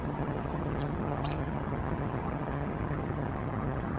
Harbord St At St George St, Toronto, ON, Canada - Quiet Intersection; No Students
This is normally a very busy intersection, with University of Toronto students walking past constantly, but today there was no one out, just birds, a few cars, and a walk audio signal that never stopped. (Recorded on Zoom H5.)